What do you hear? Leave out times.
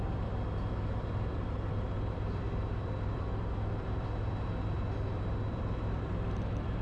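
Helicopter engine and rotor noise heard from inside the cabin: a steady, loud drone with a low hum and a thin high whine over it.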